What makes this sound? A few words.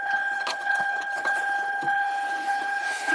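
car chime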